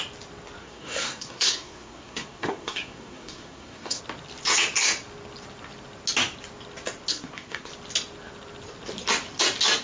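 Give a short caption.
Close-up eating sounds of a person picking apart and eating boiled Dungeness crab: irregular wet smacking, chewing and sharp crackles of shell, in scattered clusters with short pauses.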